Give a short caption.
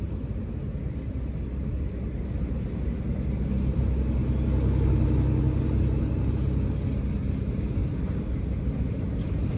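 Semi truck's diesel engine running steadily, heard from inside the cab.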